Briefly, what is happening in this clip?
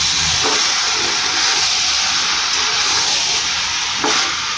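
Young jackfruit, potatoes and prawns sizzling in oil and spice masala in a kadai while a spatula stirs and scrapes through them: the dish being sautéed (kosha) together.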